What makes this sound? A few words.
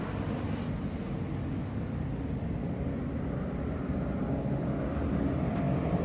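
motorcycle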